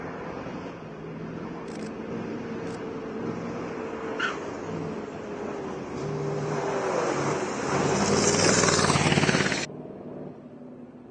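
Rally-raid truck's diesel engine running under load as the truck drives toward the camera on a wet dirt track, growing louder and loudest about seven to nine seconds in. The sound cuts off suddenly near the end, leaving a quieter, more distant truck engine.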